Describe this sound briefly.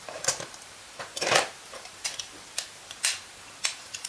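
Plastic parts of a model truck clicking and knocking as hands handle and pull them apart.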